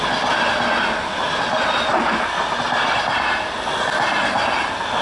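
Passenger train coaches running past, a steady rush of steel wheels on the rails with a few sharp clicks from the wheels over the track.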